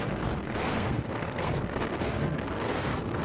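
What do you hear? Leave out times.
Airflow rushing over the microphone of an RC glider's onboard camera in flight, a steady loud wind rush with the electric motor silent. The glider is gliding unpowered.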